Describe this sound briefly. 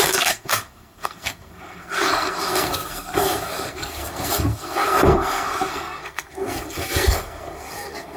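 Product packaging being opened and handled by hand.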